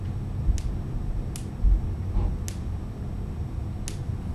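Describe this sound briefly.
A few scattered sharp clicks at a computer desk.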